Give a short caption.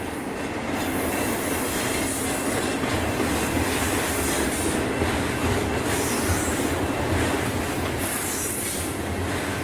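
Double-stack intermodal container train's well cars rolling past, a steady rumble of steel wheels on rail broken by repeated short spells of high-pitched wheel squeal.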